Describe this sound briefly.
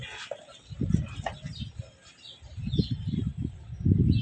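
Sheep-pen ambience: small birds chirp in short, scattered calls over the low rustling and bumping of a flock of dumba sheep moving about.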